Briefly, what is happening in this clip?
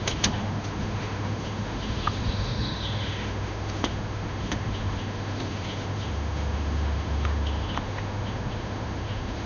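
Australian kelpie gnawing and licking raw lamb spareribs on a metal crate tray.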